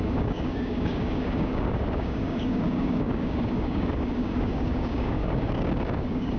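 Passenger train running along the track: a steady rumble of the wheels on the rails under a constant low hum.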